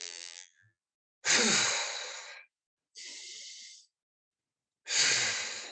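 Deep, audible breathing through the mouth, done twice: a quieter inhale, then a much louder exhaling sigh. The first sigh is slightly voiced and falls in pitch.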